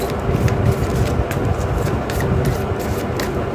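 A tarot deck being shuffled by hand: cards rubbing and sliding against each other, with irregular light snaps.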